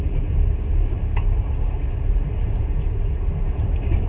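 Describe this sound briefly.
Long-distance passenger train running, heard from inside the carriage: a steady low rumble of the wheels and running gear on the track.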